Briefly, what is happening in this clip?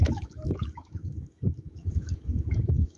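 Sea water sloshing and lapping against the hull of a small boat, in irregular surges with small splashes and drips.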